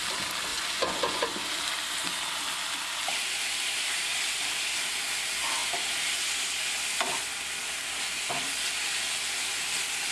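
Chunks of raw chicken sizzling as they fry in a skillet, a steady hiss throughout, with a wooden spatula stirring them and knocking lightly against the pan now and then.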